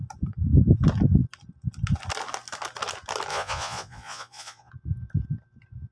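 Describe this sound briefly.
Plastic snack bag of green pea puffs crinkling and crackling as it is handled, torn open and tipped out, in spells with short pauses.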